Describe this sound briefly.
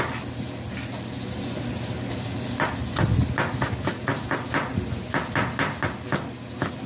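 Kitchen knife slicing onion and green onions on a wooden cutting board.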